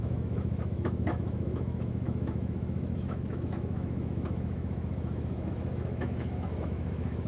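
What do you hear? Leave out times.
Miniature ride-on train running: a steady low engine drone with occasional sharp clicks.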